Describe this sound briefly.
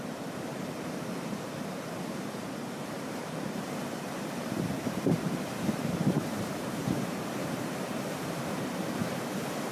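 Rain-swollen river water rushing over a weir and through the arches of a stone bridge, a steady churning of white water. A few brief low thumps of wind on the microphone break in now and then.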